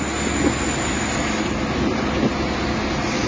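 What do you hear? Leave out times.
Steady road noise from a car travelling at highway speed: tyre rumble and engine drone.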